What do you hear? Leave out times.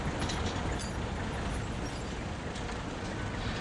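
City street traffic: a steady noise of passing cars and taxis.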